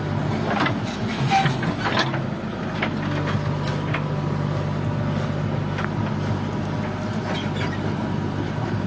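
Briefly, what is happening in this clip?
JCB 3DX backhoe loader's diesel engine running steadily as it digs and dumps soil into a tractor trolley, with sharp clanks and knocks of the steel bucket and of soil and stones dropping into the trolley.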